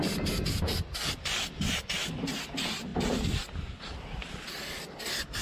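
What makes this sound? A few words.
aerosol spray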